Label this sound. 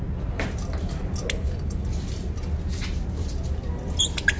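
lovebird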